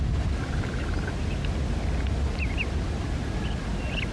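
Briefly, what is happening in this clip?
Muscovy ducklings peeping in short, high chirps, often in pairs.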